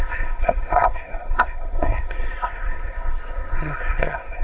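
Shallow lake water sloshing and swirling as a metal-detecting sand scoop is worked through it, with a few sharp clicks and knocks.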